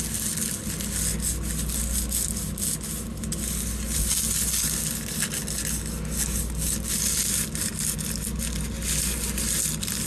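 Hands rubbing and pressing thin artist tissue paper down over plant stems on a gel printing plate: an irregular soft rustling and crinkling, over a steady low hum.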